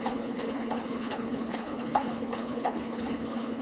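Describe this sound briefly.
Stick welder in use: a steady hum with scattered clicks and taps.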